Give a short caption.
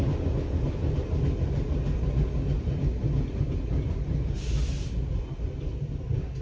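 Ichibata Electric Railway train running, heard from inside the carriage: a steady low rumble of wheels on the rails.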